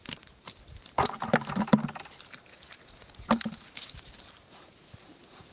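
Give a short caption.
Dry, caked mud and clay clods being broken and crumbled by hand.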